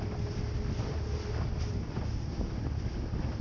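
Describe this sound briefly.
Heavy wind buffeting the microphone on a boat moving at speed through choppy water, with water rushing and splashing against the hull over a steady low rumble.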